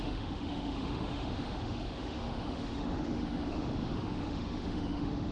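Wind buffeting the microphone in a steady rush, with a constant low hum running underneath.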